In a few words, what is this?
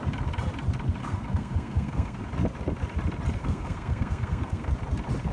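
boat engine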